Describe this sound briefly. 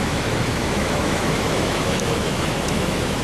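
Heavy storm rain pouring down in wind, a steady rushing hiss.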